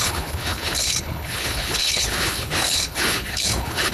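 Hand ratchet wrench clicking in short bursts, about one a second, as a loosened bolt on the front brake caliper is backed out.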